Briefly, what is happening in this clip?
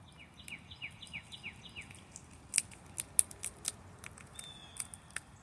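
Eastern chipmunk cracking and chewing peanut shells.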